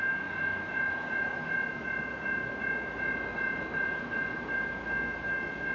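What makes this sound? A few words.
diesel railcar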